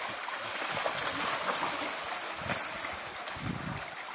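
A crowd of fish splashing and churning the water at the surface as they are fed. Heavier splashes come about two and a half and three and a half seconds in.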